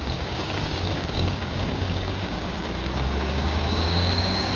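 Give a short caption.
Steady rain falling on a wet road.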